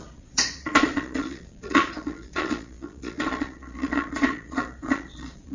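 Ninja blender's hard plastic cup and lid being handled and twisted together: a string of light clicks and knocks with short bouts of plastic rubbing on plastic.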